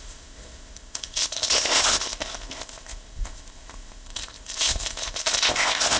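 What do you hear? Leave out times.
Foil trading-card pack wrappers crinkling and being torn open, with the cards inside slid and flipped through by hand.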